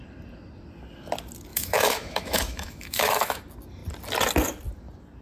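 Fishing lures and plastic tackle storage being rummaged through, rustling and clattering in a few short bursts about one and a half, three and four and a half seconds in.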